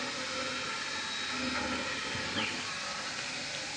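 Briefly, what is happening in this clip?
A 6090 CNC router's 3 A stepper motors driving the axes on 1605 ball screws in a high-speed test run: a steady hissing whir with a few short rising whines. It is running smoothly, without lost steps.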